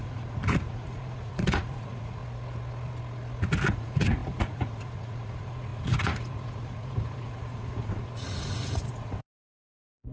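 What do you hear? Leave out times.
A kitchen knife cutting a fennel bulb on a plastic cutting board.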